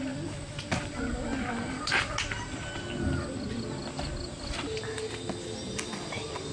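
A few sharp knocks and rustles as green coconuts are set into a woven basket and palm fronds are pulled and handled.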